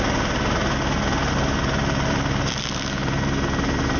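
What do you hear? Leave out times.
Helicopter hovering and flying close by: a steady, fast rotor beat with a high, steady whine over it.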